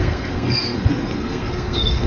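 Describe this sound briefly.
Scattered short, high chirps of small birds in the background, over a low steady rumble.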